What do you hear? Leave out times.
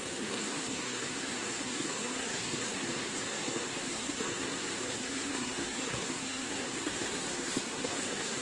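Steady rush of a forest stream flowing.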